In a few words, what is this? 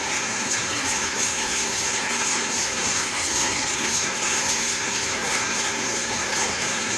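lathe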